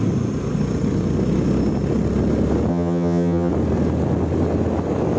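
Daihatsu Gran Max 4x4 van driving: a steady low engine and road drone.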